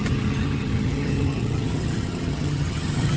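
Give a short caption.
Quad bike (ATV) engines running as a line of ATVs drives through a shallow stream.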